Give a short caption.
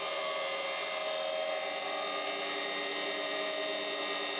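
Bauerle spindle moulder running with no workpiece: a steady, many-toned whine from the motor and spindle.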